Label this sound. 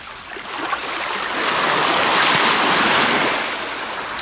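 sea waves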